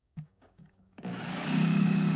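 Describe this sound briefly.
Irregular knocks and scrapes from handling corrugated plastic drain pipe and a plastic catch basin on the ground.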